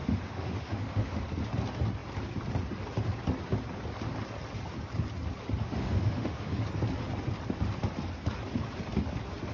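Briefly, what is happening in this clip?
Milkfish crowded in a seine net thrashing and splashing in shallow water: dense, continuous splashing.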